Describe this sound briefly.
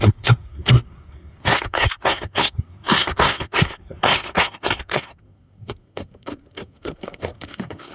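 Slime being squeezed, folded and pressed by hand, making a dense run of sticky clicks, crackles and pops. The pace and loudness of the clicking change a few times.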